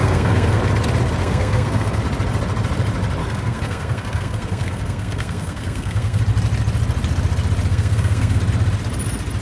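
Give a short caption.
Small vehicle engine running steadily while driving slowly, its pitch shifting a little with speed, with a hiss of wind and road noise.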